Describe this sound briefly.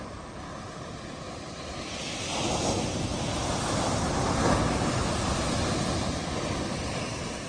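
Big ocean waves breaking on the beach.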